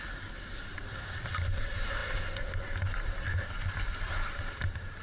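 Wide freeride skis (Osgo Spencer, 110 mm waist) sliding and scraping over snow on a descent: a steady hiss broken by scattered sharp clicks and low irregular thuds.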